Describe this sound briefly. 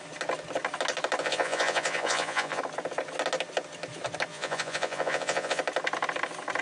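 Rapid crackling and ticking of a hot plastic-welding iron tip worked into a polyethylene water tank, melting polyethylene filler into a repaired crack.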